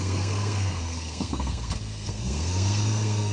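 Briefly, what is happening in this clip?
An old pickup truck's engine held at steady high revs as its rear wheel spins on a wet concrete ramp.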